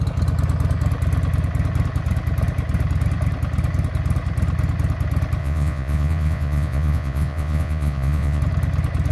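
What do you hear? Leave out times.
Buell Firebolt XB12R's air-cooled V-twin running steadily at idle.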